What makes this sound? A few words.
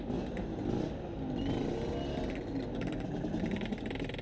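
motorcycle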